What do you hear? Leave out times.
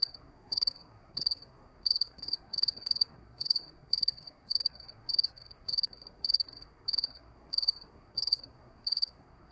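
Crickets chirping.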